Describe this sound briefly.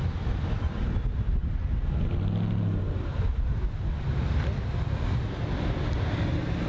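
Several cars driving away one after another, engines revving up through the gears and easing off.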